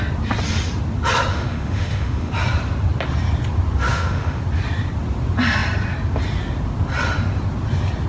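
A woman breathing hard from exertion during weighted squats and kicks, with a short sharp breath roughly once a second over a steady low rumble.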